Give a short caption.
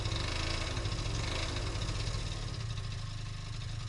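A 50cc two-stroke scooter engine starts on its freshly fitted lithium battery.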